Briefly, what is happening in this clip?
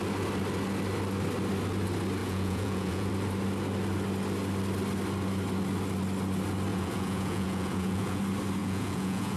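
Kubota DC-70 rice combine harvester's diesel engine running steadily under load while it cuts and threshes rice, a steady drone over the churning noise of the machine.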